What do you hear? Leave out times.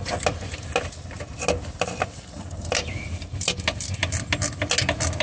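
Ratchet wrench clicking in quick runs as a torque mount bolt is turned, with scattered metal clinks from the tool.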